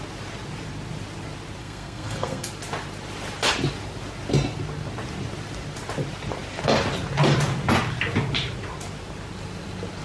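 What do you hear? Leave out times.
Scattered light knocks and clinks of stainless steel pots and a mesh strainer being handled and set down on a wooden table.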